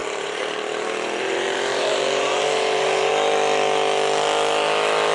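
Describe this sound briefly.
Super stock garden tractor engine running hard under load as it drags a weighted stoneboat sled down the pulling track.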